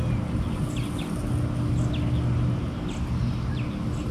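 Birds chirping in short, high, downward notes, roughly once a second, over a steady low hum.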